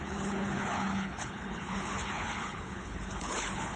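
Road traffic noise with a vehicle going by, swelling about half a second in and fading after a second or so, and faint rustling of plastic garbage bags being lifted out of a car.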